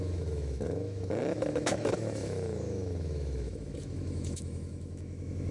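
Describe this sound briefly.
Subaru WRX's turbocharged flat-four held on an AEM two-step launch-control limiter, the exhaust popping and crackling as the ignition cuts.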